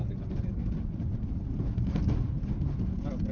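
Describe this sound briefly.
Steady low rumble of a moving bus, its engine and road noise heard from inside the cabin.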